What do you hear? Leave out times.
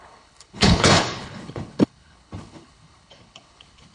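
Heavy metal engine parts handled on a metal workbench.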